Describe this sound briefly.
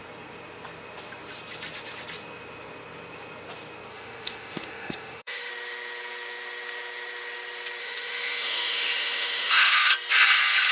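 A wood lathe running with a steady hum while a gouge cuts a small wooden spindle.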